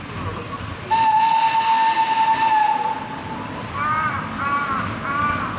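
Whistle of a small tourist train modelled on a steam locomotive: one steady high blast of about two seconds with a hiss in it, starting about a second in. From about four seconds in, a crow caws over and over.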